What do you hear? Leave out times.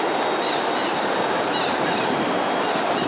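Outdoor ambience.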